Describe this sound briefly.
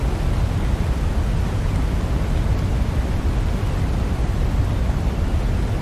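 Steady heavy rain: a dense, even hiss with no single drops or thunder standing out.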